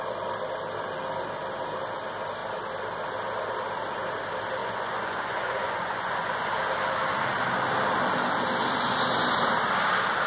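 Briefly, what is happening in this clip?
Insects chirping in a steady rhythm of high pulses over a continuous high trill, typical of late-summer crickets or katydids.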